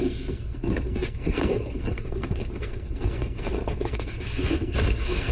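A blade cutting the seal along the side of a cardboard box, then the box being opened: scraping and rubbing of cardboard, with scattered clicks and knocks.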